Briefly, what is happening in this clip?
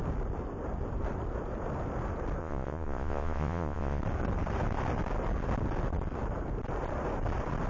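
Wind buffeting the microphone of a camera carried on a moving road bicycle: a loud, steady, deep rush of noise that does not let up.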